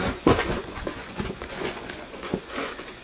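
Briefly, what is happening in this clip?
Cardboard shipping box being handled and its lid flaps opened: scraping and rustling of cardboard with a few sharp knocks.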